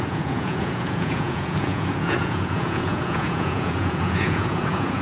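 Steady low rumble of city-centre background noise, like distant road traffic, with a few faint scattered ticks.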